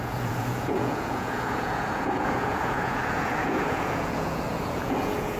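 Pile driver hammering at a railroad bridge: four evenly spaced strikes about a second and a half apart, each followed by a brief ringing tone, over a steady low hum.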